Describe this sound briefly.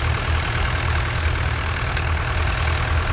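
Vintage Nuffield tractor's engine running steadily under load as it pulls a plough, with an even, low, pulsing beat.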